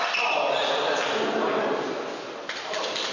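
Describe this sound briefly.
Table tennis ball clicking off the table and bats: a few pings early.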